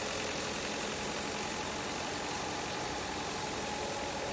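A tractor engine and the thresher it drives, running steadily under load: a loud, continuous mechanical drone with a steady hum and the rush of the thresher working.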